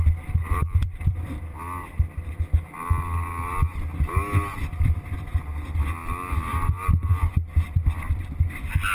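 Small dirt bike engine revving up and down as it rides a rough trail, with frequent knocks and thumps from the bumps.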